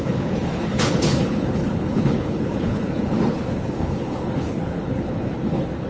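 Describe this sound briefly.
Inside a JNR KiHa 40 diesel railcar at speed: steady running noise from its diesel engine and wheels on the rails.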